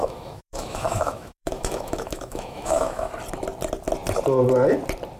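Fritter batter with flaked saltfish being beaten in a metal bowl: a run of soft clicks, scrapes and wet squishing, broken by a few brief silences.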